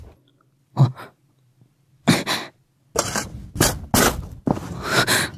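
Shovel digging into packed earth: a series of short scraping strokes at irregular intervals, the first with a dull thud.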